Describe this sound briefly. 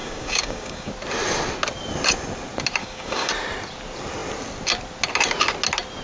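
Irregular metallic clicks and clinks of a crescent wrench on the antenna mount's clamp nuts, as they are loosened to free the antenna.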